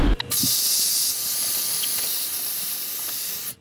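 Hair dryer blowing, heard faintly as a steady airy hiss with a faint thin whine, for about three seconds between two sudden cuts.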